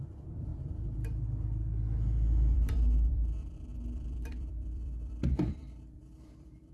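Ryobi hot glue gun being worked against cotton cord on a wooden strip: light clicks come about every second and a half over a low rumble. A sharp double knock, the loudest sound, comes about five and a half seconds in as the gun is lifted off.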